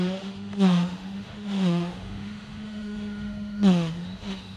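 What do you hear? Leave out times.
OMPHobby M1 small electric RC helicopter flying: a buzzing whine from its motor and rotors, its pitch dipping and recovering again and again as it manoeuvres. Its higher overtones sweep up and down as it passes.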